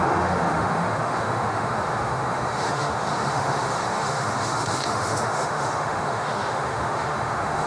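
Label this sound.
ambient noise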